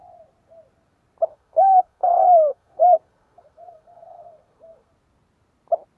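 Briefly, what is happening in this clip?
Spotted dove cooing.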